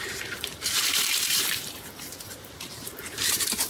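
Soaked paper being squeezed and rubbed apart between the fingers: a burst of fine crackling and tearing about a second in, and a shorter one near the end.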